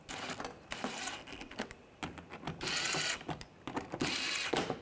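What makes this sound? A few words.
power drill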